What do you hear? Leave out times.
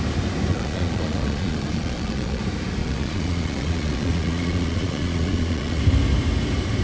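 Diesel burner firing after ignition: its blower fan and oil flame make a loud, steady noise.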